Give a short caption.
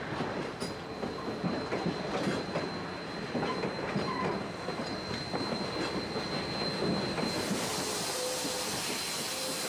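Railroad passenger coaches rolling slowly along a curve. Their steel wheels click over the rail joints.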